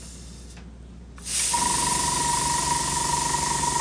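An airbrush opens with a sudden loud hiss of air about one and a half seconds in, and a moment later the Sparmax Power X high-pressure compressor switches itself on as air is drawn, its motor running with a steady whine and low hum under the hiss.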